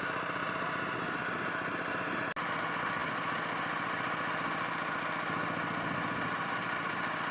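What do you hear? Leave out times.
Two-wheel walking tractor's single-cylinder diesel engine running steadily under load as it hauls a trailer of rice sacks through paddy mud, with a dense knocking beat.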